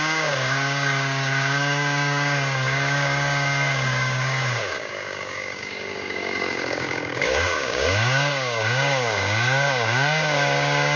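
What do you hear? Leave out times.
STIHL MS381 two-stroke chainsaw cutting through a fallen sengon log at high throttle.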